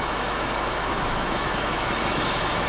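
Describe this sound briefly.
Steady rushing roar of steam escaping from the steam locomotive Twizell, standing at the platform under a thick cloud of steam.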